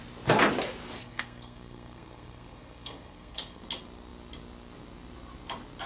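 Hands handling the metal pole and collar of a Marco stand: a brief scraping rub under half a second in, then a few light, scattered clicks as the lighting's set screw is worked out by hand.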